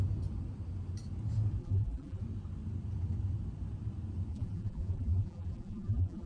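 Steady low rumble of a moving van, engine and road noise heard from inside the cabin.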